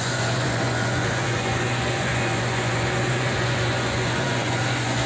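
Buick 430 V8 idling steadily, picked up close to the engine.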